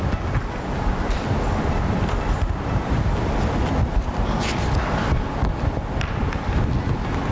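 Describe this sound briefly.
Steady, loud rustling and rubbing noise on a clip-on microphone as a large paper booklet is handled and pressed close to it.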